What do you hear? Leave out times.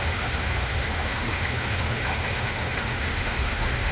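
Water running steadily into a koi pond, a constant trickling stream.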